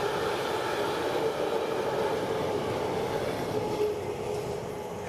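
Freight train's container wagons rolling past on the rails: a steady running noise with a held tone. It fades away near the end as the last wagon goes by.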